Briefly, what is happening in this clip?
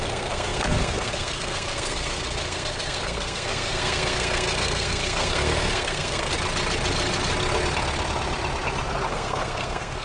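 Diesel engine of a black London taxi idling.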